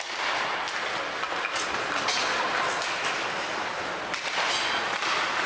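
Ice hockey game noise in a rink: a steady wash of crowd and skate noise with several sharp knocks of sticks, puck and boards.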